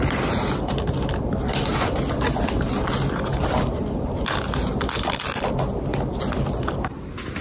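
Banana flower bracts being peeled and torn apart by hand: faint crinkling and tearing with scattered crisp snaps, and a cluster of louder snaps about four and a half to five and a half seconds in.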